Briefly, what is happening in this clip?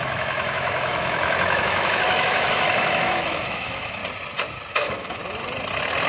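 Mahindra 575 DI tractor's four-cylinder diesel engine running steadily as the tractor drives over dry crop stalks spread out to be threshed under its wheels.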